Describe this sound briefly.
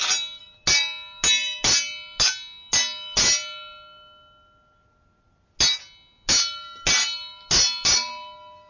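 Sword blades clashing.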